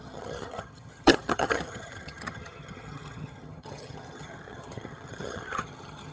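Skateboard sounds on concrete: a loud crack of the board about a second in, followed by a few quick clacks, then wheels rolling and another knock near the end.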